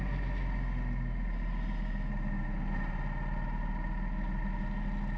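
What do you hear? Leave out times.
Motorcycle engine running on the move, its pitch rising and falling as the throttle opens and closes through the bends.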